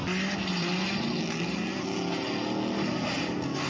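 School bus engines running hard under throttle, the engine note rising and falling as they are revved.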